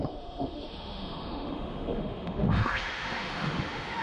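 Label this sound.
waterfall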